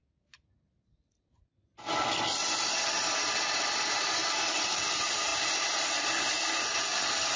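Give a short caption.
Belt sander running with a bearing-steel knife blank held against its abrasive belt: a loud, steady grinding hiss over the motor's hum.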